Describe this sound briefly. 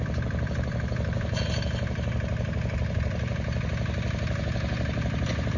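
Single-cylinder diesel engine of a Kubota RT140 two-wheel walking tractor running steadily under load while it pulls a plow through the soil.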